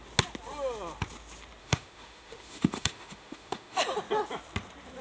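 A ball being hit up by hand, with about six sharp slaps spread a second or so apart, and brief voices calling out between the hits.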